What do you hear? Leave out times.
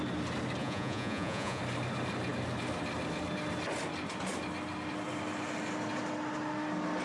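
Car ferry's engines and deck machinery running as it docks: a loud, steady mechanical drone with a constant hum.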